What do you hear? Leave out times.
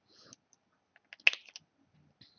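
Wet, curly human-hair wig being worked through by fingers with a curl-styling cream, giving faint scattered crackles and clicks of hair and long nails.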